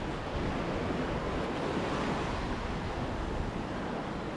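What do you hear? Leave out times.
Small ocean waves breaking and washing up a sandy beach.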